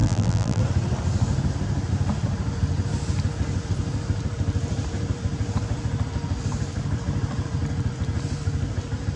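A small engine running steadily nearby, a low rumble that slowly grows quieter.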